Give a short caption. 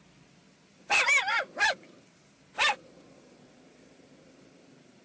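Chihuahua barking in sharp, high yaps in quick runs of three or four, with single barks and short pauses between. The dog is agitated by the car wash, and the wash runs as a steady low noise underneath.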